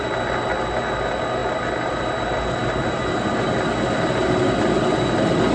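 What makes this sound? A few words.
lathe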